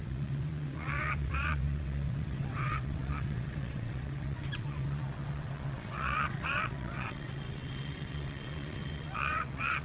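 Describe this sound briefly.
Baby macaque crying.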